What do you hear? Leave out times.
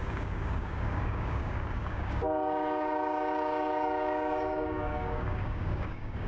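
Union Pacific diesel locomotive blowing its multi-note air horn in four blasts, long, long, short, long, the standard signal for a road crossing ahead, over the steady low rumble of its engine.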